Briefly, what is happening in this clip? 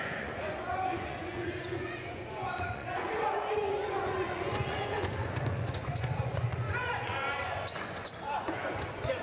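Sound of a live basketball game: a ball dribbling on a hardwood gym floor amid the continuous voices of players and spectators.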